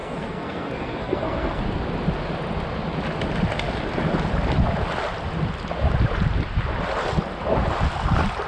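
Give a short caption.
Steady rush of river water, with gusts of wind rumbling on the microphone now and then and small splashy ticks throughout.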